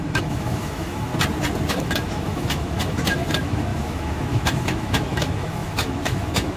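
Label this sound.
wok spatula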